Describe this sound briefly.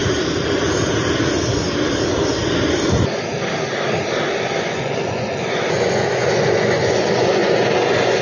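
Oxy-fuel cutting torch hissing steadily as its flame plays over rusty steel.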